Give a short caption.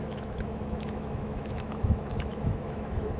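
Close-up eating sounds: fingers mixing and squishing wet rice on the plates and mouths chewing.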